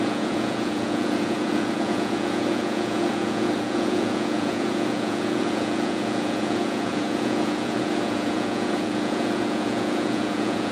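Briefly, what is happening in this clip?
Laser cutter running as it cuts 1/2" birch: a steady machine whir with a constant low hum.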